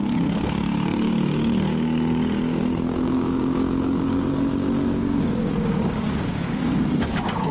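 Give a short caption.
Briggs & Stratton LO206 four-stroke single-cylinder kart engine running hard at race speed, heard on board. Its pitch drops as it slows into corners and climbs again as it pulls out, a couple of times.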